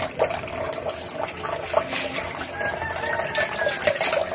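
A thin stream of water trickling from a pipe into a basin already full of water, with a steady splashing and small drips.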